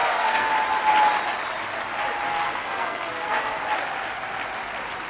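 Conference audience applauding, a steady clapping that slowly fades away.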